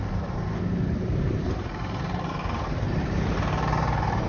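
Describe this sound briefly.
Busy street ambience.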